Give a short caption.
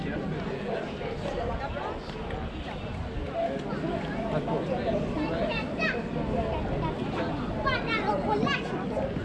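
Outdoor crowd chatter from passers-by talking around the camera, no one voice standing out.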